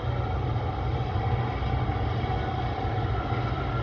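Boat diesel engine running steadily, a deep low drone with no break.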